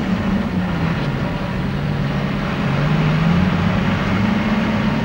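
Expedition truck's engine running steadily on the move, with road and wind noise; its pitch sags slightly about halfway through, then rises again.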